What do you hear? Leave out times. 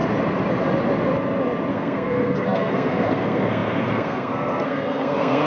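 Car driving along a highway, heard from inside the cabin: steady road and engine noise, with a voice talking over it.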